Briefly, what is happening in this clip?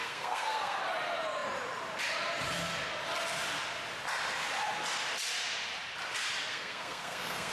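Ice hockey play: skate blades scraping and cutting the ice, with repeated sharp clacks and thuds of sticks and puck.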